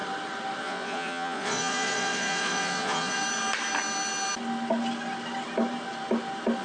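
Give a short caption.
Hammer blows on the timber at the bandsaw carriage.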